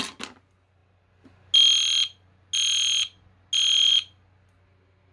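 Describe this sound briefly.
Edwards Genesis fire alarm horn sounding the temporal-3 evacuation pattern.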